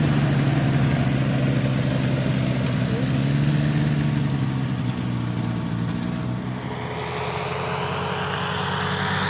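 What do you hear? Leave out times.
Powered parachute's engine and propeller running as the craft comes in to land.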